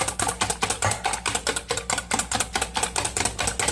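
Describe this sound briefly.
Wire whisk beating two eggs in a stainless steel bowl.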